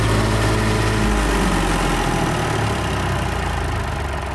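Massey Ferguson tractor engine running with a steady low drone. About a second in the note shifts, and then the sound slowly fades.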